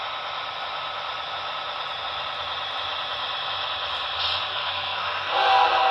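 Sound-equipped model diesel locomotive running: a steady hissing engine sound that grows louder as it approaches, then a short horn blast about a second before the end.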